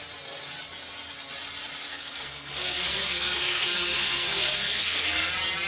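Two drag-racing motorcycles at the start line. About three seconds in they launch, and their engines rise to a loud, high-pitched wail, easing slightly as they pull away down the strip.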